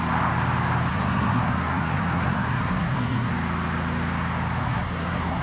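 Steady low mechanical hum under a rushing background noise, like an engine heard from a distance.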